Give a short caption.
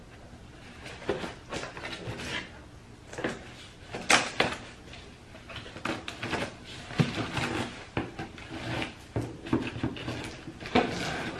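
Scissors cutting and scraping along the packing tape of a cardboard shipping box, with irregular snips, scrapes and knocks as the box is handled.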